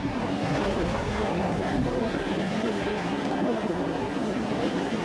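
Sea surf washing over a rocky shore ledge, a steady rush that swells about a second in, with low wind buffeting on the microphone.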